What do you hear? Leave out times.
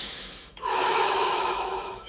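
A man breathing deeply and rapidly through the mouth in Wim Hof breathing.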